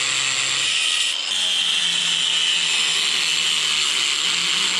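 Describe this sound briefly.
Hammer blows on steel: a quick run of strikes.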